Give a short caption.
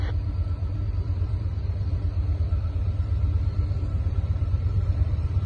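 CSX diesel-electric freight locomotives approaching on the line, their engines a low, steady rumble that grows gradually louder as the train nears.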